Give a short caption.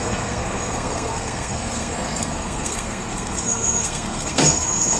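Steady low engine drone.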